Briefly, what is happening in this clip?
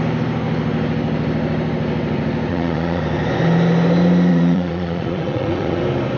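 Diesel engine of a Peterbilt 362 cabover truck, a Caterpillar 3406B, running under way. Its note shifts in pitch a few times.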